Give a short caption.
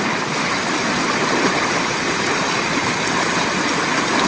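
The West Fork of the Gila River flowing, a steady rush of water.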